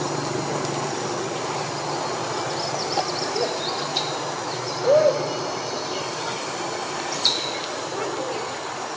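Forest ambience with a steady high-pitched drone, scattered short chirps and squeaks, and a single short hooting call about four and a half seconds in.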